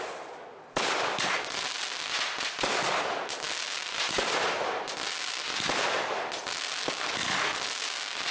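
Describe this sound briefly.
Brightsky 'Full Force' firework firing shot after shot.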